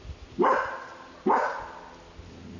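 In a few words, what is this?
dog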